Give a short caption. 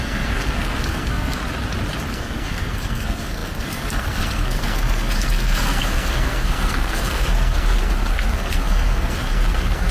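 Steady rain on wet pavement.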